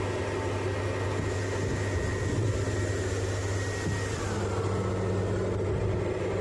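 Hair dryer running off a power inverter, together with the inverter's cooling fans, in a steady loud whir. About four seconds in, a whine drops to a lower pitch.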